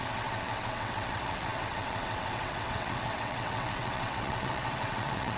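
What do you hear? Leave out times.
Idling fire ladder truck engine: a steady drone carrying a few constant tones.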